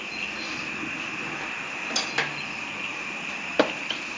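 A few short clinks and knocks of kitchen utensils and dishes being handled, over a steady background hiss.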